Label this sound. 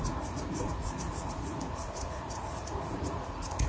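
steel wires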